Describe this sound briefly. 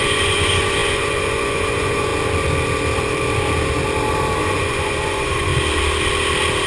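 Go-kart engine heard from on board, running hard at high revs. Its pitch sags as the kart slows for corners and climbs again as it accelerates out.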